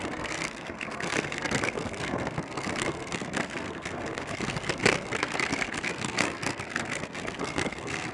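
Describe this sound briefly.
Steady rush of wind buffeting a bike-mounted camera's microphone at about 25 mph, mixed with the hiss of track-bike tyres on the concrete velodrome, with small irregular gusts and knocks throughout.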